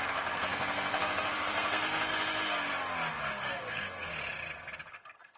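1993 Arctic Cat Lynx snowmobile's fan-cooled two-stroke twin, cold-started after sitting three years, running steadily. About three seconds in its pitch falls away and the engine winds down and stops about five seconds in.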